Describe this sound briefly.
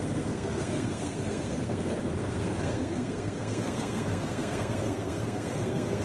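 Freight train of steel coil cars rolling past at close range: a loud, steady rumble of cars and wheels on the rails, with a continuous rapid clatter.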